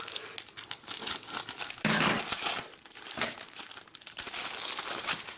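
Plastic packaging crinkling and rustling as a large plastic car plaster with a magnetic back is pulled out of its bag, with denser crackling about two seconds in and again near five seconds.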